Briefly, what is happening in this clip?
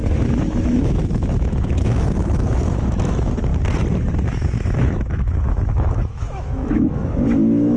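Motorcycle engine revving and accelerating.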